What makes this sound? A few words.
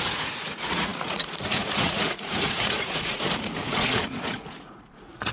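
scrap metal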